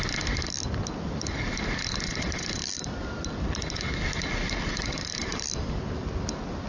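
Spinning reel being cranked to reel in a small hooked bluegill: its gears whir in three short spurts of about a second each, with light clicks between.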